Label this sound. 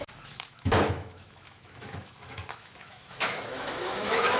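metal bar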